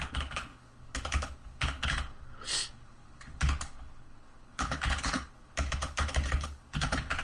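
Typing on a computer keyboard: quick runs of keystrokes in short bursts, with pauses between them.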